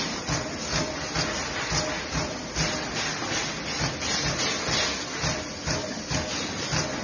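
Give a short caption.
Trumpf Trumatic 500 CNC punch press punching sheet metal.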